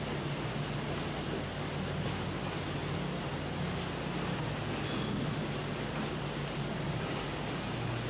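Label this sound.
conveyor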